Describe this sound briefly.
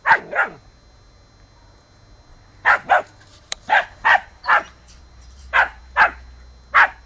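Puppy barking at a cat in high, short yaps, coming in quick runs of two to four with short pauses between.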